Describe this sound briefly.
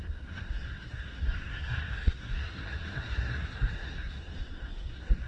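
Align T-Rex 700 Pro DFC electric RC helicopter in flight at a distance: the high hum of its electric motor and rotor, swelling and fading as it moves about. Wind rumbles and thumps on the microphone underneath.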